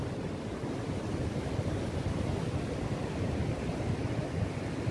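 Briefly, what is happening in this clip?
Heavy surf from a rough sea breaking on rocks, a steady rush of waves, with wind buffeting the microphone.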